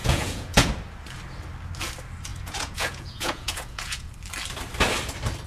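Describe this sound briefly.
Plastic produce crates being set down and slid onto a trailer's wooden display shelves: irregular clacks and knocks.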